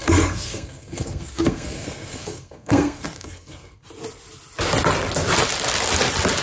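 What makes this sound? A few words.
box unpacking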